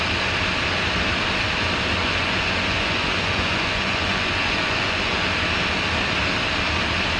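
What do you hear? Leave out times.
Steady, even background hiss of room tone with a faint constant hum, unchanging throughout, with no distinct events.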